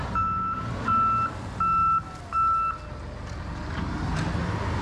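Vehicle reversing alarm beeping steadily, about one beep every three-quarters of a second, five beeps before it stops about three seconds in. A low engine rumble runs underneath.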